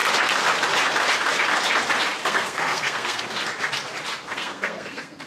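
Audience applauding, dense clapping from a seated crowd that thins out and fades near the end.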